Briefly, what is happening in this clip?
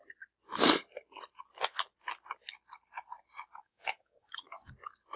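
Close-up eating sounds: chewing and mouth noises from rice noodles and a chicken skewer, made up of many short, faint clicks and ticks.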